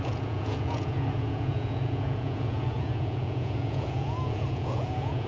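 Off-road race truck engine idling in the pits with a steady low drone, with a few short clicks about half a second in.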